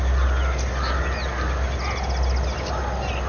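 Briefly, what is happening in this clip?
Wild birds calling all around in many short, scattered chirps, over a steady low hum.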